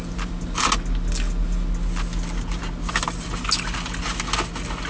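Car running at a steady idle, heard from inside the cabin as a constant low hum. Over it come a few short rustling clicks, the sharpest about a second in and a cluster around three to four seconds.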